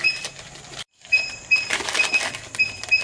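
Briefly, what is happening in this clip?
Newspaper crackling and rustling as it is pressed down over the mouth of a clay pot and tied on with string.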